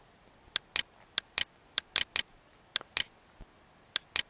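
Computer mouse button clicking: about a dozen short, sharp clicks, mostly in pairs a fraction of a second apart.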